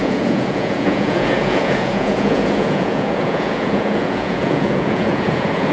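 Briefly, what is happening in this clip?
Tram running along street track: the steady running noise of its wheels on the rails.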